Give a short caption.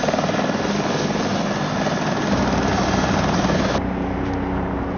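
Police helicopter on its pad with turbine engines and main rotor running at close range: a loud, steady rushing noise.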